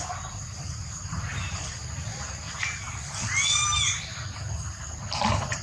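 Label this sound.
monkey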